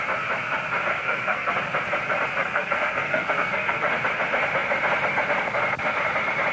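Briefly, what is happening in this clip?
Miniature steam train running, with a quick, even chuffing and a steady hiss.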